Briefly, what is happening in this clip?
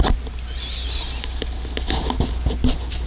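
Handling noise on a headset microphone: soft rustles and taps from hands and hair brushing it.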